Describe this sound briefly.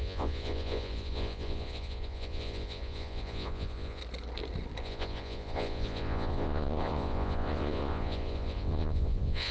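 Cyclocross bike ridden over a rough dirt and gravel trail: a steady crackle of tyre noise and rattling over the ground, with wind rumbling on the microphone.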